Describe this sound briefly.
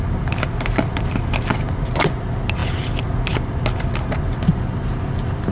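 Trading cards being handled and flipped through.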